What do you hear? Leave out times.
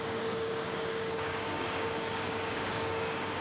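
ESAB Translas 3020 laser welding system running.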